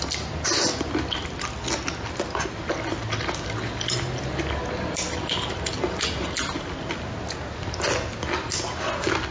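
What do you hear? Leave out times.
Close-up eating sounds: chewing a mouthful of soft braised eggplant.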